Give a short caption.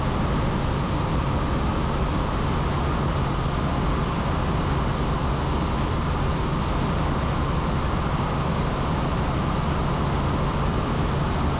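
Helicopter in flight: a loud, steady drone of engine and rotor with a low hum underneath.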